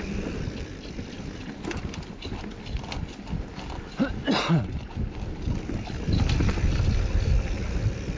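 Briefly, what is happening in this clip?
Mountain bike ridden along a dirt singletrack trail: tyres rolling over the ground, the bike rattling and clicking over bumps and roots, and wind rumbling on the microphone.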